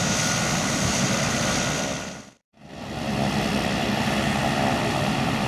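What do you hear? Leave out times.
Cessna 208B Grand Caravan's Pratt & Whitney PT6A turboprop running as the aircraft taxis: a steady turbine whine over the propeller's drone.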